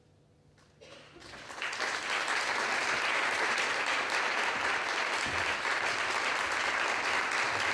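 Audience applause, starting about a second in and building within a second to steady, dense clapping.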